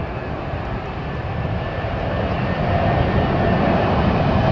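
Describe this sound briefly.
Twin-engine wide-body jet airliner on final approach.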